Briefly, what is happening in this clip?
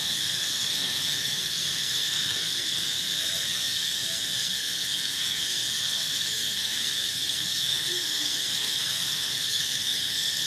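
Steady, high-pitched drone of an insect chorus.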